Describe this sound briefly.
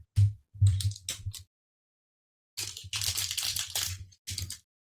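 A foil Pokémon trading-card booster pack being torn open and crinkled by hand, after a few short taps as it is picked up. The crinkling comes in two stretches.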